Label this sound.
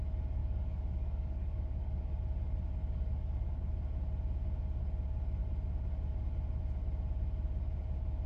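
truck engine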